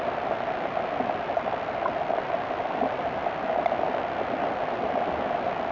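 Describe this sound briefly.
Camera-trap forest ambience of insects.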